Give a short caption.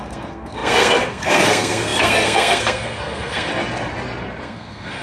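Team Corally Kagama RC monster truck running on a 4S LiPo: brushless motor and drivetrain whine with tyre noise on asphalt, swelling in several bursts of throttle and fading between them.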